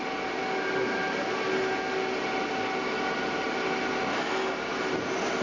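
Jenn Wei JW-21M CNC lathe running: a steady machine hum carrying several steady whining tones.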